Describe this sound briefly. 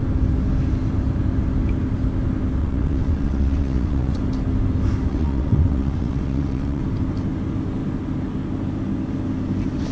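Wind buffeting the camera microphone: a steady low rumble, with a few faint clicks.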